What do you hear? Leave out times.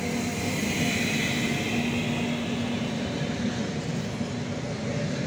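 Leo Express Stadler FLIRT electric multiple unit passing through the station.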